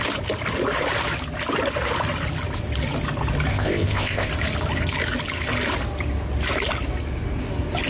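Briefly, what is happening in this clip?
A sponge from the fish tank being washed by hand in a plastic basin of water: it is swished, rubbed and squeezed, with irregular sloshing and trickling as the water is wrung out.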